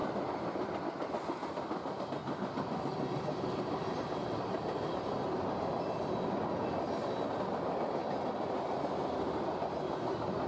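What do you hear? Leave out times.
Manifest freight train's cars (covered hoppers, a boxcar, a tank car) rolling steadily past at close range: a continuous, even noise of steel wheels on rail.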